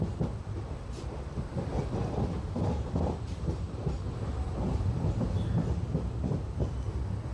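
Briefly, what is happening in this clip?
Indian Railways Janshatabdi Express passenger coach running at speed, heard from its open door: a steady low rumble of wheels on rail with repeated clickety-clack clicks over the rail joints.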